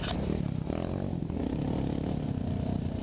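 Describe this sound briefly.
Yamaha Raptor 700R ATV's single-cylinder four-stroke engine running hard on a dirt trail, its revs rising and falling as the rider works the throttle.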